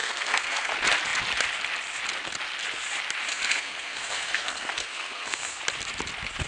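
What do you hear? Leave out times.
Mountain bike tyres rolling fast over a loose gravel trail: a continuous crunching rush with many scattered sharp clicks and rattles from stones and the bike.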